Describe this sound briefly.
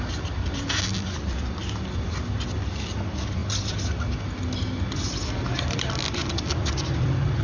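Irregular crisp clicks and rustling of hand work, over a low steady hum.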